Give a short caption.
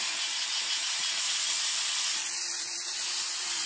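Angle grinder fitted with a 600-grit sanding disc, running steadily as it sands a steel knife blade.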